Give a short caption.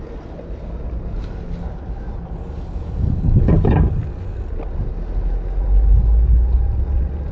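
Wind buffeting the microphone of a camera on a moving bicycle, a steady low rumble.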